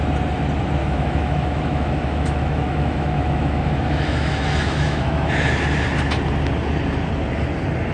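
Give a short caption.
1993 Chevy Silverado's supercharged 5.7 L V8 idling steadily.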